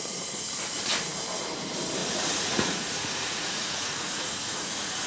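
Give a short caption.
Oxy-fuel gas torch flame hissing steadily while it heats a small steel ring and a filler rod is fed to the glowing joint for brazing. A few sharp clicks cut through the hiss.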